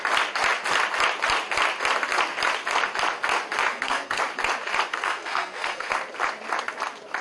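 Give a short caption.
Audience applauding.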